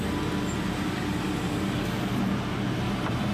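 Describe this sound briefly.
SOSN SK1328A four-side edge cutting saw running with a steady hum as it feeds a door panel.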